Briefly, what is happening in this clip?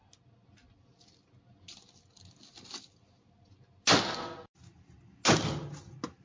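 Handgun shots fired one at a time at a shooting range, from a CZ .22 LR pistol and a Glock 9mm.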